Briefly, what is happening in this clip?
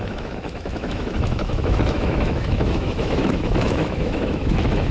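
Wind buffeting the camera microphone while a 2016 YT Capra AL 1 full-suspension mountain bike runs fast down a trail, its tyres and frame rattling over the ground.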